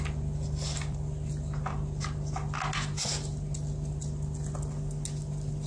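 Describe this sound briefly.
Small dog working a plastic puzzle treat feeder with its nose and paws: scattered clicks and clatters as the plastic covers are nudged and slid, over a faint steady hum.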